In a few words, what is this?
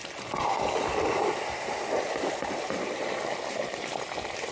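cooking pot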